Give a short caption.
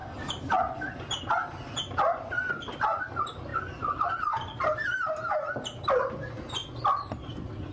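A dog whining and yelping.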